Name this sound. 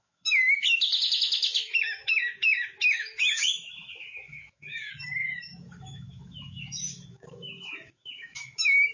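bulbul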